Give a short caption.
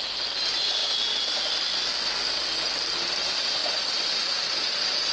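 A Vespa PX's two-stroke single-cylinder engine running steadily while riding, with a pack of other two-stroke Vespa and Lambretta scooters running alongside.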